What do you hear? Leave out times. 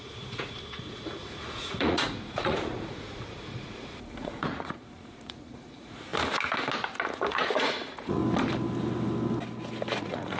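Paper wrapping and a disposable aluminium foil pan crinkling and rustling as they are handled, with scattered sharp clicks and knocks.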